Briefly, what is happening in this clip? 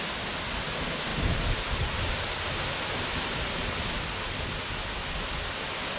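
Birthi waterfall pouring onto rock: a steady, unbroken rush of falling water.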